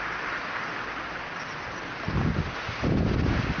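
Outdoor breeze: a steady rushing hiss, with gusts buffeting the microphone in two low rumbles about two and three seconds in.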